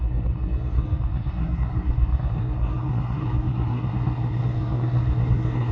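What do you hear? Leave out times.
Freight train of Drax biomass hopper wagons passing at a distance.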